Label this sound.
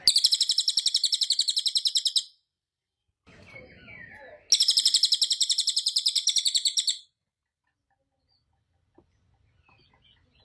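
crested jay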